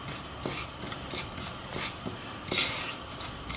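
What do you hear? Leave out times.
Wooden spatula stirring and scraping sesame seeds around a dry non-stick frying pan, faint.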